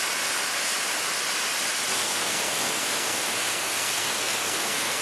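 Vevor plasma cutter cutting through roughly 5/16-inch steel angle at about 44 amps with the air turned up: a steady, loud hiss of the air-driven arc.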